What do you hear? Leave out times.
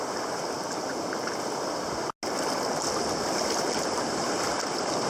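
Choppy sea water sloshing and splashing against a sea kayak's hull, heard close up from the deck.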